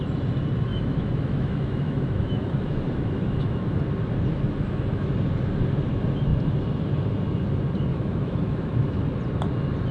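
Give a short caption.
Steady low rumble of distant traffic.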